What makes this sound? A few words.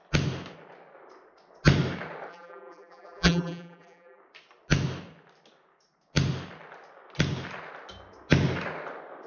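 rifle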